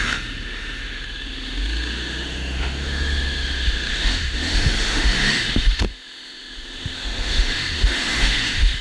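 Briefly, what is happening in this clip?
New KTM EXC enduro motorcycle's engine being run in, ridden with the throttle rising and falling, heard from the rider's helmet camera with wind buffeting the microphone.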